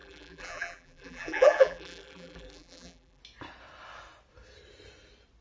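Heavy, breathy puffs and gasps through an open mouth, with a louder outburst about one and a half seconds in: a person panting to cool a mouth burning from an extremely hot chip.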